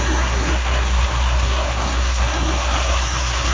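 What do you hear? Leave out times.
Model Class 56 diesel locomotive running past with a long rake of container wagons, a steady mechanical hum growing louder as the train comes close.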